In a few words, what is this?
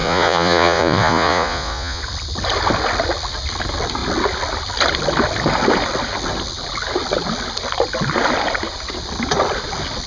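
kayak paddling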